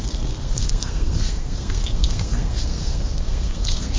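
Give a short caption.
Close-miked hands rubbing and sliding against each other, skin on skin, with many small sharp clicks and scratches from long fingernails, over a steady low hum.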